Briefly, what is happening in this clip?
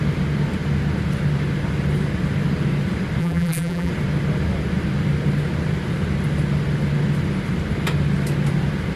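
Airliner cabin noise while taxiing: a steady low drone from the jet engines at idle and the cabin air.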